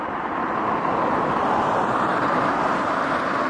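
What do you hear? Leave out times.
Road traffic: vehicles passing one after another, each rising to a swell of noise and fading away.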